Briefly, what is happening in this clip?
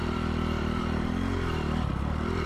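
Honda CRF250R's single-cylinder four-stroke engine running under way on a trail ride, its pitch rising and falling as the throttle is opened and closed.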